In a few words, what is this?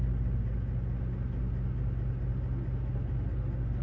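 boat engine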